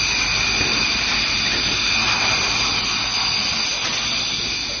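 Factory machinery running: a loud, steady hiss with a few constant high-pitched tones over it.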